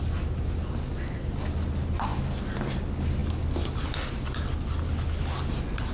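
Light clicks and taps of paintbrushes and small cups being handled at a painting table, over a steady low hum. A few sharp clicks stand out, the clearest about two seconds in and twice near four and a half seconds.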